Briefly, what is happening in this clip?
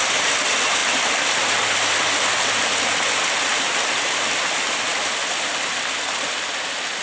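Small mountain waterfall splashing down a rock face: a steady rush of falling water.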